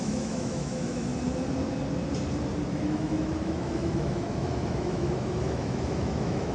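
MTR M-Train electric multiple unit moving alongside the platform: a steady rumble of the train, with a motor tone that slowly rises in pitch.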